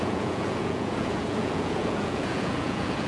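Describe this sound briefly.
Steady rushing noise of strong wind and rough sea, with a faint low hum underneath.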